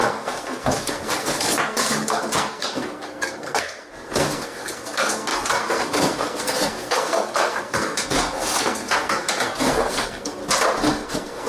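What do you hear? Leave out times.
Drywall being torn off wall studs by hand, making many irregular cracks, snaps and crunches as the board breaks away.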